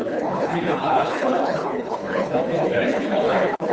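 Chatter of many people talking at once in pairs and small groups, their conversations overlapping into a steady hubbub.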